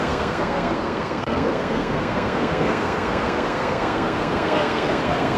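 Ocean surf washing steadily against coastal rocks, mixed with wind.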